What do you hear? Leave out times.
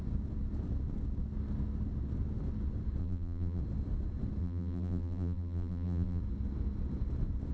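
Wind and road noise from a Honda CTX1300 motorcycle cruising at highway speed, with a steady hum from its V4 engine underneath.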